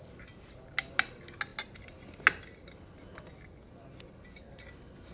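Five light clicks as plastic wire nuts and wires are handled at a dishwasher's electrical terminal box, between about one and two and a half seconds in, the last the loudest; otherwise near silence.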